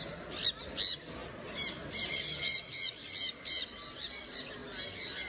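Sun conures calling: a rapid run of short, shrill squawks, a dozen or more in a few seconds, some overlapping.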